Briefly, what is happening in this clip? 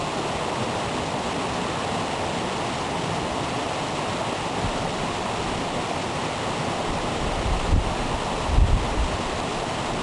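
Small waterfall in a rocky hill burn, water pouring and splashing steadily over the rocks.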